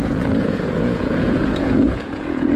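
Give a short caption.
Dirt bike engines revving up and down again and again as the throttle is opened and closed on a twisty trail, heard close from on the bike.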